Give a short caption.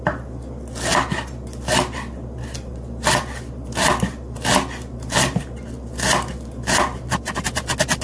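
Chef's knife cutting a leek on a wooden cutting board.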